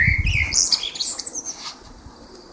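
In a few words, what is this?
bird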